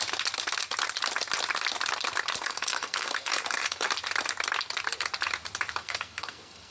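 A small crowd applauding with scattered hand claps, which stop near the end.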